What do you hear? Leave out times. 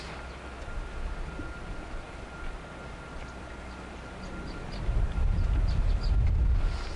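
AV-8B Harrier's Pegasus turbofan running at low power as the jet taxis at a distance.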